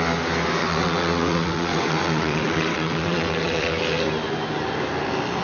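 A pack of stock pit bikes racing, their small single-cylinder four-stroke engines running at high revs as several overlapping engine notes. The sound eases slightly near the end.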